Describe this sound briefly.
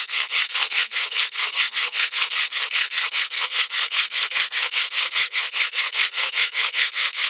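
Sand grinding between a spinning wooden hand-drill shaft and stone as the shaft bores a hole.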